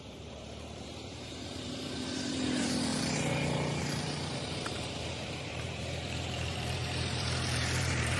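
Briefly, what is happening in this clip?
Motor vehicles passing on the road, their engines swelling and fading with a rush of tyre and wind noise.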